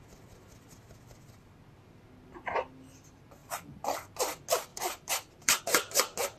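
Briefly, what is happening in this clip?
A fine-mesh metal sieve of flour and cocoa powder being tapped and shaken over a glass mixing bowl to sift the powder through.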